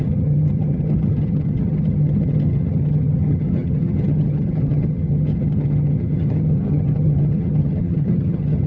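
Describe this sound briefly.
Boeing 737-900ER's CFM56 jet engines spooling up for takeoff, heard from inside the cabin.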